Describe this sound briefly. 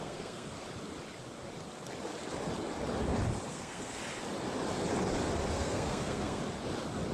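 Sea waves surging and breaking on the rocks.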